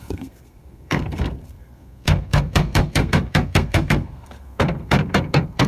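Rubber mallet beating lead flashing down onto a fibre cement slate roof, tamping the flashing back over the top course of slates. A couple of blows, then two fast runs of knocks at about five a second with a short break between.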